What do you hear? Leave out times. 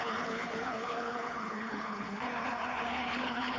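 Radio-controlled racing powerboat's engine running at high speed.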